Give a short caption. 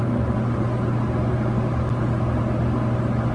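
Steady low hum of background room noise.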